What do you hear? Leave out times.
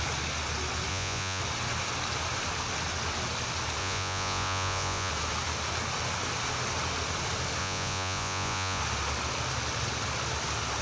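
Shallow stream water running steadily over stones and ground, a continuous hiss.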